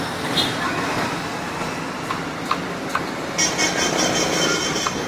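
Steady street traffic noise with a few sharp knife taps on a wooden cutting board as vegetables are sliced. A high-pitched vehicle horn sounds for about a second and a half past the middle.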